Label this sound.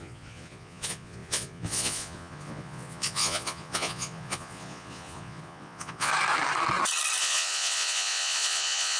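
blender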